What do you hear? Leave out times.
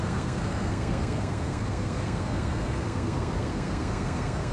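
Piper PA-28-161's four-cylinder Lycoming O-320 engine and propeller droning steadily in flight, under an even rushing noise of airflow.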